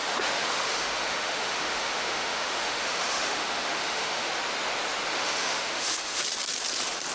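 A steady rushing hiss of outdoor background, then, about six seconds in, irregular footsteps crunching and rustling through dry leaf litter on the forest floor, louder than the hiss.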